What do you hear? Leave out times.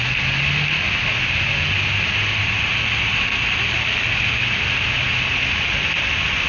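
Steady outdoor background noise: an even hiss with a low hum beneath it.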